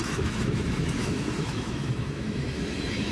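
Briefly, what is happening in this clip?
A freight train of tank cars rolling steadily past close by: a continuous rumble of steel wheels on the rails, with faint high-pitched tones above it and a couple of brief sharp knocks.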